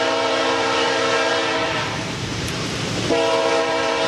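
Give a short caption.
Diesel freight locomotive's multi-tone air horn sounding four blasts, long, long, short, long: the level-crossing warning signal, as the train approaches. Before it, freight wagons rumble past; after it, the locomotive and its hopper wagons roll by with a rising clickety-clack of wheels on rail joints.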